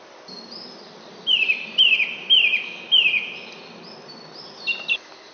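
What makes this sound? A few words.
bird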